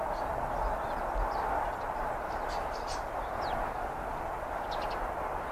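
Steady, distant rumble of a Gresley A4 Pacific steam locomotive (60009) and its train of coaches running past. The wind gives low thumps on the microphone, and small birds chirp briefly a few times.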